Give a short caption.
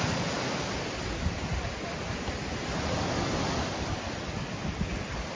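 Sea surf and wind.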